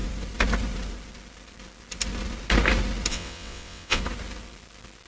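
A few faint, scattered clicks from a computer keyboard and mouse, the loudest nearly three seconds in, over a low steady hum.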